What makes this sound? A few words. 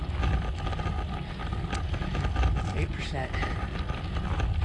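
wind noise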